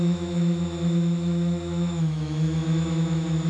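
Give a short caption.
3DR X8 multirotor's motors and propellers humming steadily, close up from on board, in a blend of several pitches.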